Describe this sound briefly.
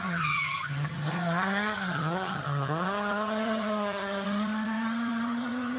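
Lada rally car's four-cylinder engine: the revs fall and dip as it slows through a hairpin.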